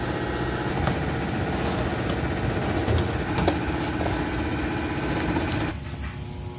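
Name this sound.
bakery machinery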